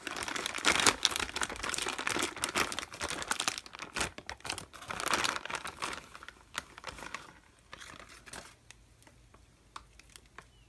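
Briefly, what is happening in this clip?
White plastic mailer and plastic wrapping crinkling and tearing as the mailer is ripped open and the wrapped item pulled out, with many sharp crackles.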